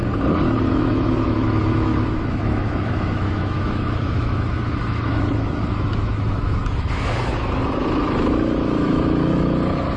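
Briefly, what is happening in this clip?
Motorcycle engine running at a steady pace on a dirt road.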